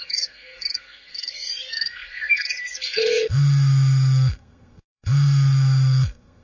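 Garden ambience of chirping birds and insects, then a mobile phone buzzing with an incoming call. The buzz comes three times, each about a second long, with short gaps between.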